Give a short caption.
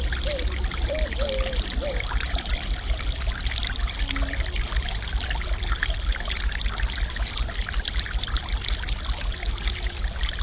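Stream water pouring over a small weir's lip into the pool below: a steady splashing rush, with a low rumble underneath.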